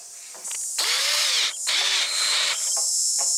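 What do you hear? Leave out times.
Cordless drill driving a large Torx-head lag screw through a metal wall bracket into a wood stud.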